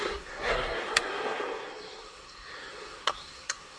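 Sucking on a hydration pack's bite valve to draw water up the drinking tube and clear the air from the line: breathy draws in the first two seconds, then a few light clicks.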